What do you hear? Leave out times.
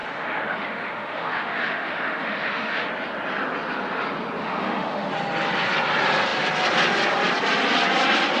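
Air Tractor AT-802AF Fire Boss single-engine turboprop running on the runway, a steady engine sound with a faint, slowly falling whine.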